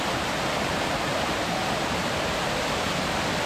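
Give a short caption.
Fast-flowing mountain stream rushing over rocks, a loud, steady wash of water noise.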